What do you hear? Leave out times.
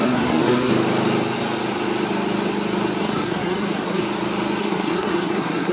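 Small electric rice-hulling mill running steadily: a hum of motor and rollers over the rush of paddy and husk pouring through it as red paddy is hulled.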